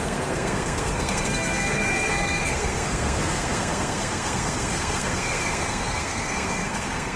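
Hong Kong Tramways 7th-generation double-decker tram running along street rails past and away, a steady rumble of wheels on track with a few sharp clicks in the first three seconds, mixed with city traffic.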